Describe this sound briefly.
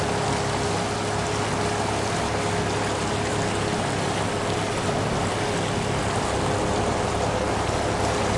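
A boat motor running steadily at low speed. It makes a constant low hum with a steady higher tone above it, over water and wind noise.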